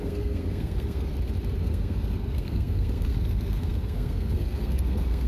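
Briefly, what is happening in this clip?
Steady low rumble of a vehicle driving on a rain-soaked road, heard from inside the cab, with tyre hiss from the wet surface.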